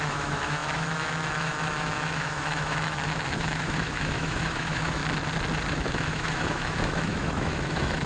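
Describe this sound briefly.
Model airplane's motor and propeller running steadily in flight, heard from the plane's onboard camera, with wind rushing over the microphone. The drone of the propeller holds one even pitch.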